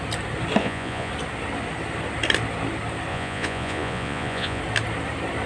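A fork clicking and tapping against a styrofoam food container, about half a dozen scattered light clicks over a steady background hum.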